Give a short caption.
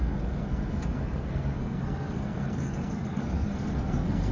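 Car engine and road noise heard from inside the cabin while driving.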